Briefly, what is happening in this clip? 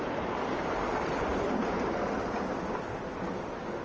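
Sea swell washing and breaking against coastal rocks: a steady rush of surf that surges and eases.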